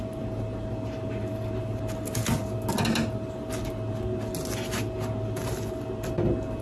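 Near-quiet room tone with a faint steady hum, broken by a few light taps or clicks: two close together about two and a half seconds in and one more near the end.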